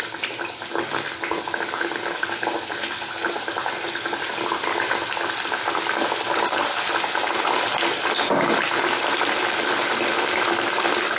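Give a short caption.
Thekua, sweet wheat-flour dough cakes, deep-frying in oil in a steel kadai.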